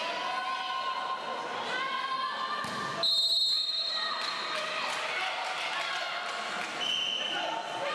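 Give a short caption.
Shouting voices echoing in a large sports hall, the sound of coaches and spectators calling during a wrestling pin.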